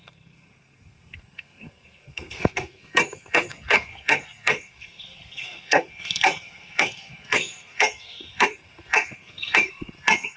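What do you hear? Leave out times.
Hammer driving nails to fix a brace in place: a quick run of about six blows, a short pause.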